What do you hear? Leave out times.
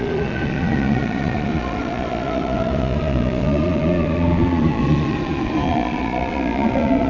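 Seoul Subway Line 8 electric train pulling out of the station, its traction motors whining in several layered tones that glide steadily down in pitch over the rumble of wheels on rail.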